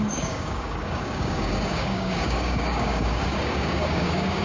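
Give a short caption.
City street traffic.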